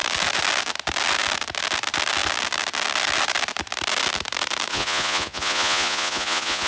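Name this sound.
firework barrage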